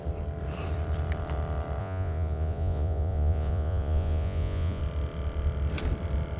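Steady low motor hum with a faint steady whine, and a few light clicks.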